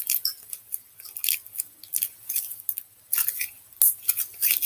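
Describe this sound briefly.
Slime being worked by hand: scattered sticky clicks and crackles.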